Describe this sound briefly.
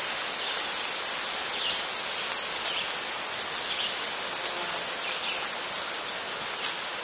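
Insects buzzing steadily in a high-pitched band.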